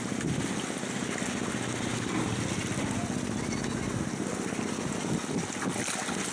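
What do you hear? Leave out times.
Scrap-handling crawler crane's diesel engine running steadily, a low hum with a fast even throb, while its orange-peel grapple works the scrap pile; a few short knocks of metal scrap stand out.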